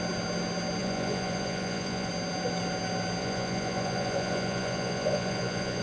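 Steady underwater ambience picked up through a waterproof camera housing: a constant low hum and hiss with two faint high steady tones, and a few small clicks, the sharpest near the end.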